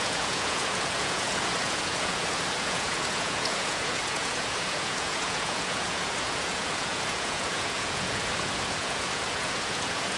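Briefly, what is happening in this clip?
Steady rain-like hiss.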